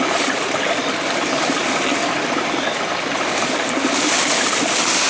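Steady rush of flowing water, like a stream, growing briefly louder about four seconds in.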